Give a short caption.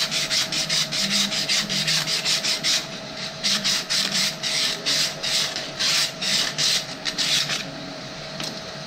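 Hand-finishing a 3D-printed plastic part with an abrasive.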